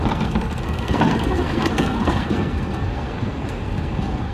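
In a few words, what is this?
golf cart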